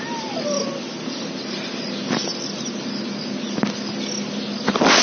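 A kitten gives one short meow that falls in pitch. About four seconds in there is a single sharp click, and near the end a brief rustling scuffle.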